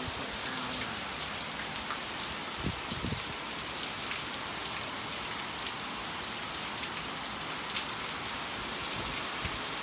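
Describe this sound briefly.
Steady rain falling on wet ground, with scattered sharp drop hits close to the microphone.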